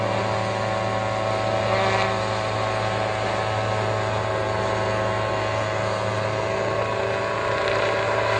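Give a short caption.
Motorized sprayer running steadily with a constant mechanical hum.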